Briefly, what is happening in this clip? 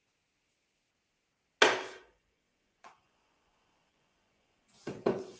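Scattered knocks and bumps.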